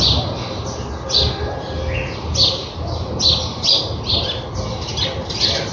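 Small birds chirping repeatedly, short high chirps about twice a second, over a low steady rumble.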